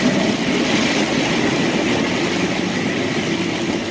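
Dodge Durango driving through a flooded stretch of road in heavy rain, heard from inside the cabin: a steady rush of water and tyre noise over the engine.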